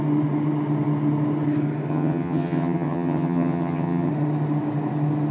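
Steady low background hum, with two brief soft rustles of handling noise about one and two seconds in.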